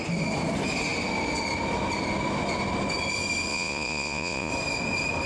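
JNR 381 series limited express electric train pulling out of the platform, its wheels giving a steady high-pitched squeal over the rumble of the moving cars.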